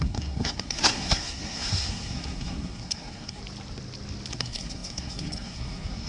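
A border collie leaping off a dock and splashing into a lake about a second in, then water sloshing as it swims, over a low wind rumble on the microphone.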